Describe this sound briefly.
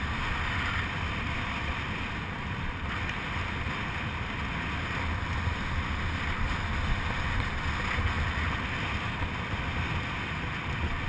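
Steady wind rushing over the microphone, with the rolling hum of a fixed-gear track bike riding laps of the velodrome.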